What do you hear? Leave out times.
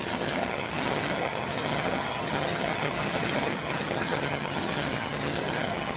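A train passing over a level crossing at close range, with a steady loud rumble of the wagons and repeated clacks of the wheels over the rail joints. It begins to fade just as the last of it goes by.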